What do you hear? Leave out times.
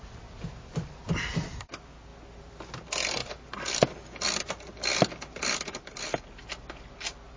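Socket ratchet wrench clicking in several short bursts of rapid clicks as it turns the seat-track bolts holding a car seat to the floor.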